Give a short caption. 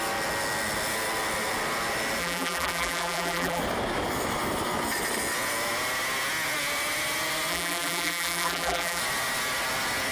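Yamaha RX King 135cc single-cylinder two-stroke motorcycle engine running hard under way, its pitch rising and falling as it revs up and eases off, with other two-stroke bikes of the group riding alongside.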